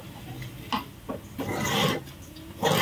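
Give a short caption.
A pen marking kraft pattern paper along a ruler. Scattered light taps and clicks.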